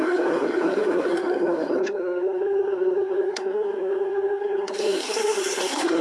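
Heng Long 1/16-scale M1A2 Abrams RC tank standing still with its turret traversing: a steady electric motor hum whose pitch shifts about one and a half seconds in. A few sharp clicks follow, with the loudest, a sharp crack, about five and a half seconds in.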